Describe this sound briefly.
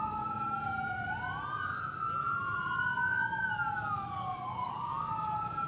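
Police sirens wailing.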